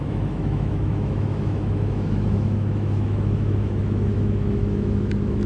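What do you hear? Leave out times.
A passing motorboat's engine running steadily, a low even drone.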